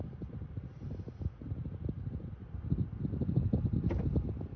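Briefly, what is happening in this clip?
Low, steady rumble of a car driving, heard from inside the cabin, with small scattered knocks and taps throughout.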